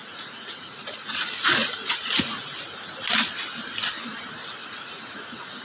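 Footsteps crunching and rustling through dry leaf litter and twigs, with a sharp crack about two and a half seconds in and a few lighter crackles after it.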